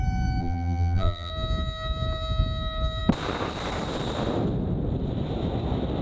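A steady, high whistling tone with overtones sounds over a low wind-like rumble, dropping in pitch about a second in. About three seconds in comes a sharp crack, then the loud rushing roar of an SM-2 missile's solid rocket motor as it blasts out of the destroyer's vertical launch system. The roar eases after a second or so into a steady rushing.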